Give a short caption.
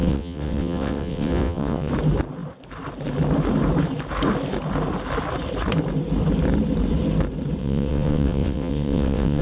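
Wind rumbling and buffeting on the microphone of an action camera on a moving bicycle.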